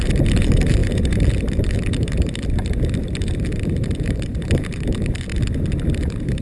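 Wind buffeting a camera microphone: a loud, uneven low rumble.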